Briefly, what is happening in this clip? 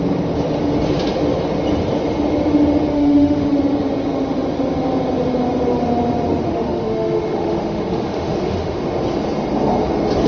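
Inside the cabin of a 2014 Nova Bus LFS hybrid-electric bus under way: the Allison EP40 hybrid drive gives a pitched electric whine that rises and falls with road speed, over the rumble of the Cummins ISL9 diesel and the road.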